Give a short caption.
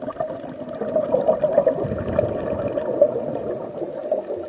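Underwater ambience of a dive.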